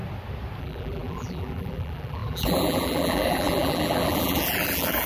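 Ghost Buster Crackers firework going off: a sharp pop about two seconds in, then a loud rushing hiss for about three seconds that cuts off.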